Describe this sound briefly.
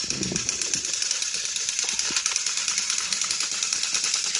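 Battery-powered Thomas & Friends toy engines' small electric motors whirring, with a fast rattle from the gears and wheels as two engines strain against each other on plastic track.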